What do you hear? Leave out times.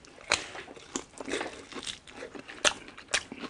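A person biting into and chewing crispy spicy fried chicken, with irregular crunches of the breaded skin and chewing between bites.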